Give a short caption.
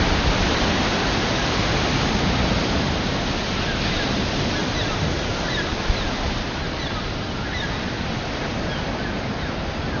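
Surf breaking on a sandy beach.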